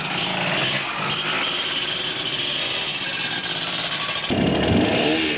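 Several two-stroke enduro motorcycles running and revving as riders pull away from the start, one after another. About four and a half seconds in, engine revs rise and fall sharply as a bike accelerates off close by.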